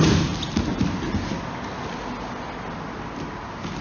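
Grapplers in gis landing on foam floor mats: a loud thud at the start as one drops to sit for a guard pull, then a few lighter thumps and scuffs of bodies and feet on the mat.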